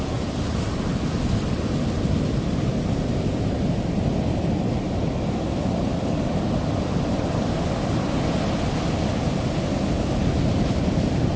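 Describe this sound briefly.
Steady rushing noise of ocean surf breaking and washing, swelling and easing slowly.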